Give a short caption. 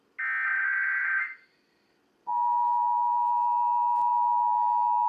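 Emergency Alert System test broadcast over an FM radio.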